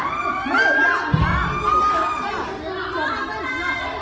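Several young dancers crying out in pain at once during forced split stretching: overlapping high-pitched wails and shouts, one cry held long through the middle. A brief low thump about a third of the way in.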